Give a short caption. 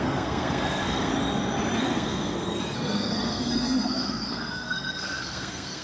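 New York City subway express train running through the station on the center tracks without stopping: loud, steady rail noise with a low motor hum.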